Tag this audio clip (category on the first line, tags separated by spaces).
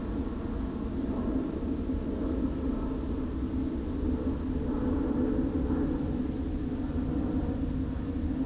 Soundscapes > Nature
alice-holt-forest meadow natural-soundscape phenological-recording raspberry-pi soundscape